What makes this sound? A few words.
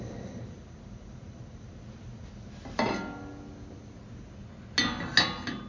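gas stove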